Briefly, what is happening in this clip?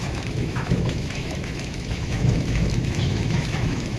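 Heavy rain mixed with hail falling on a concrete courtyard floor: a steady hiss of rain dotted with many small, sharp hailstone hits.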